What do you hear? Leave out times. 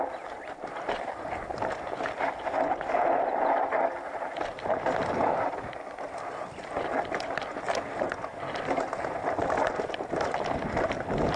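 Mountain bike rolling fast down a dry dirt and stone trail: tyres crunching over loose ground, with frequent knocks and rattles from the bike as it hits bumps.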